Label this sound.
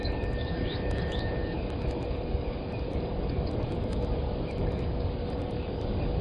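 ambience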